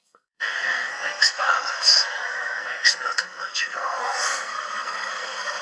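TV trailer soundtrack playing on a computer, thin with no bass: a steady rushing noise with voices and a few short, sharp hits over it. It starts about half a second in.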